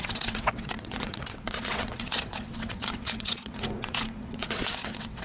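Poker chips clicking irregularly as players handle them at the table, over a faint steady hum.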